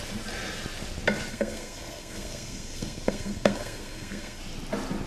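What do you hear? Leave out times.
Chicken pieces sizzling in hot oil in a metal pot as a wooden spatula stirs them.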